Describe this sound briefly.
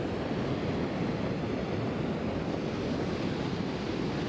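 Loud, steady rush of fast whitewater churning along the river bank, with some wind on the microphone.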